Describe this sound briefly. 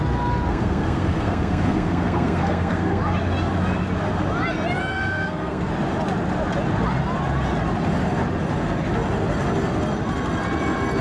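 Vintage WWII military vehicles such as Willys jeeps running past at low speed, a low engine rumble under crowd voices.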